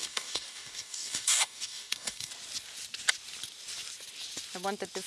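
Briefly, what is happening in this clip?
A horse's hooves and a person's footsteps on a sand arena: scattered soft crunches and ticks as they step around.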